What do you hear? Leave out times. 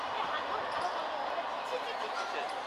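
Passenger train coaches rolling away on the track: a steady rolling noise of steel wheels on rails, with a few soft knocks.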